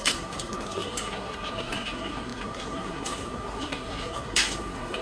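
Two people slurping noodles: wet sucking and smacking sounds with many small clicks, the sharpest near four and a half seconds in.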